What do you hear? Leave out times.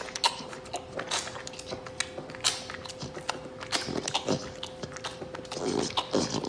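Tiger cub sucking on a milk bottle: a quick run of wet smacking and sucking clicks.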